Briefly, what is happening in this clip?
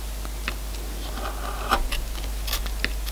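Lino-cutting gouge carving into a linoleum block: quiet, scratchy cuts as the blade is pushed through the lino, coming in short strokes with pauses between them. A few sharp clicks stand out.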